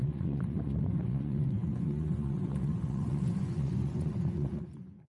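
Steady low rumble of wind and road noise on a camera riding along on a moving road bike, with a faint steady hum. It fades out and drops to silence for a moment near the end, then comes back.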